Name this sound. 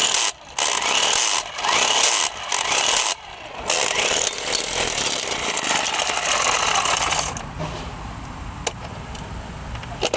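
impact wrench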